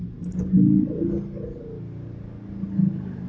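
A few quick computer-mouse clicks about two-thirds of half a second in, followed by a low murmured voice for about half a second, over a faint steady hum.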